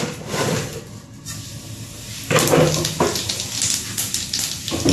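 Cumin seeds tipped into hot oil in a nonstick pan, sizzling and crackling with sharp pops from about two and a half seconds in.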